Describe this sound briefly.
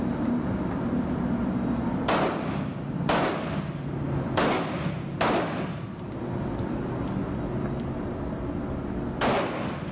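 Pistol shots in an indoor range, each a sharp report with an echoing tail: about nine shots spread unevenly.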